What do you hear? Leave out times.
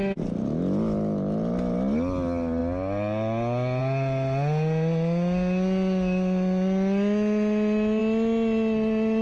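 Go-Ped scooter's small two-stroke engine running at high revs.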